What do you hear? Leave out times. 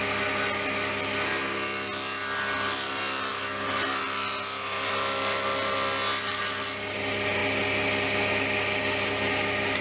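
Table saw running steadily, its blade cutting through a piece of wood fed with a push block, with a hissing cutting noise over the motor hum.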